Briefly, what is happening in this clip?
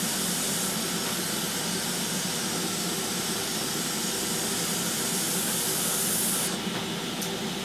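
Steady machine noise with a loud hiss over it. The hiss cuts out and comes back several times, as a trigger released and pressed again would make it.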